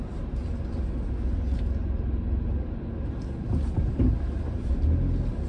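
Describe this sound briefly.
Low, steady rumble of a car creeping along at walking pace, heard inside the cabin.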